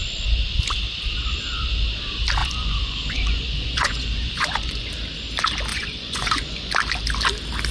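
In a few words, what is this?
water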